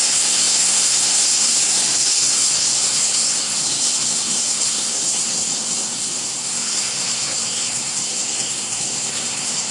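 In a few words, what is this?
deep frying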